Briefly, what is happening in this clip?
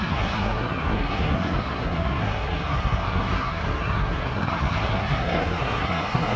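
Airbus A350-1000's Rolls-Royce Trent XWB jet engines running steadily at low taxi power as the airliner taxis and turns onto the runway before its takeoff.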